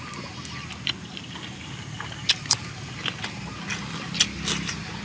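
Close-up eating sounds: a man chewing a mouthful of raw cucumber dipped in chili sauce, with a few sharp crunches and smacks. A steady low hum runs underneath.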